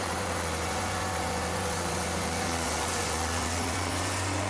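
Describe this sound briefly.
Diesel engine of a Hyundai 290LC-3 crawler excavator running under working load while it digs sand and swings, its low drone rising and falling as the hydraulics take load.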